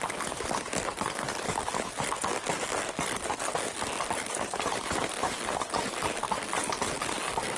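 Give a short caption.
Horses walking on a dirt and gravel trail: a steady run of hoof clip-clop from the ridden horse and the one just ahead.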